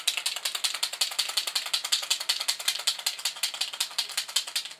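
Rapid, even ratchet-like clicking, about ten clicks a second, that starts and stops abruptly.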